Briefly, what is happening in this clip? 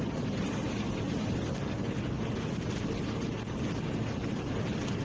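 Steady engine and road noise heard inside a bus cabin while the bus drives at speed.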